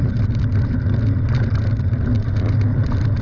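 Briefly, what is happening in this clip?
Mountain bike rolling down a gravel-and-leaf forest singletrack, heard through a handlebar-mounted camera: a steady low rumble of wind and frame vibration, with tyre crunch and frequent small rattles and clicks from the bike.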